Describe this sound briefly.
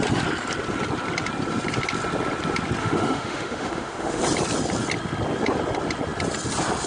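Wind buffeting the microphone and the rumble of tyres on a dirt path as a front-hub-motor e-bike rides along at speed.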